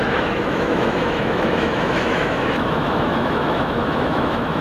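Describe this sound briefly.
SH-3H Sea King helicopter hovering: steady rotor and turbine noise with a low hum.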